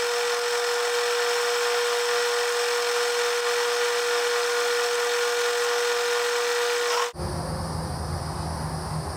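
Metal lathe running and turning down a steel bolt's shank: a steady hiss from the cut with a steady whine from the machine. About three-quarters of the way through it cuts off abruptly, and a quieter low hum with a faint high chirring follows.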